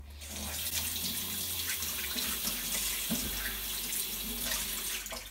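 Kitchen tap running into a stainless-steel sink, water splashing over a cuttlefish held under it for rinsing. The water starts suddenly and is shut off near the end.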